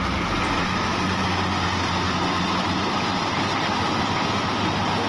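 Combine harvester running steadily in a cornfield, its engine and harvesting machinery making a dense, even mechanical noise.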